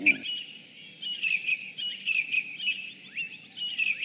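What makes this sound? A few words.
birds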